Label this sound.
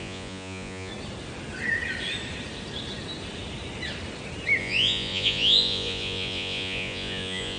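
songbird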